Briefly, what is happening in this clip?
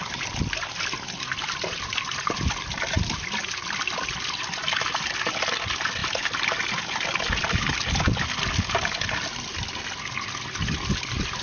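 Running water pouring steadily from a tap onto a plucked chicken and into a metal basin of water, splashing as hands rub and turn the bird.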